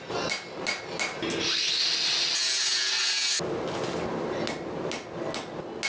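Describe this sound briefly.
Blacksmith's hand hammer striking red-hot steel of a seax blade on an anvil, in quick runs of sharp ringing blows.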